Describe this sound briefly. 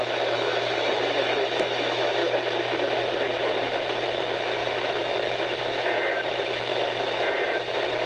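Midland NOAA weather radio tuned to 162.550 MHz, playing steady static hiss with a low hum underneath.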